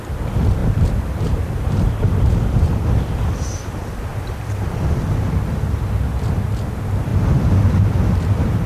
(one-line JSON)
{"title": "Valgrisenche AO, Italia - Valgrisenche Dam adapting work. Explosion", "date": "2013-05-24 12:56:00", "description": "Explosion for the work of adapting the Beauregard Dam in Valgrisenche. Aosta Valley. Italy. In the background flurry of photographs. Recorded with Canon 5D MKIII + Rode Video Mic.", "latitude": "45.62", "longitude": "7.06", "altitude": "1704", "timezone": "Europe/Rome"}